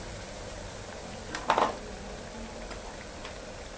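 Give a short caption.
Moong dal pakode deep-frying in hot oil in a metal kadai, sizzling steadily. A steel spoon stirs them and lifts them out, scraping against the pan and knocking on its rim several times with sharp clinks.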